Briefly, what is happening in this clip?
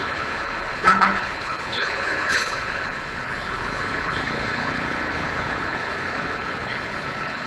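A motorcycle riding in traffic on a wet road: a steady mix of engine, wind and tyre noise.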